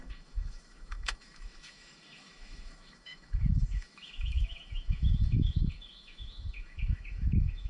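A bird calling in rapid runs of short chirps from about three and a half seconds in, over irregular low rumbling. There is a brief loud whoosh at the very start and a single sharp click about a second in.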